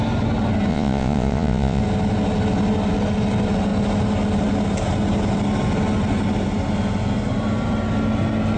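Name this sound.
vehicle engine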